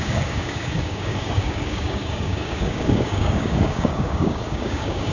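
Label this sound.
wind noise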